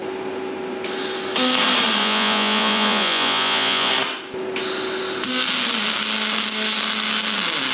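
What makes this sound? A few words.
welder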